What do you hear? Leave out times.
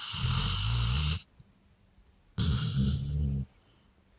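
A Weimaraner snoring loudly in its sleep.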